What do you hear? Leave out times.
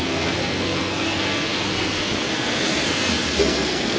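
Busy city street traffic: the low hum of idling and slow-moving cars at a congested intersection.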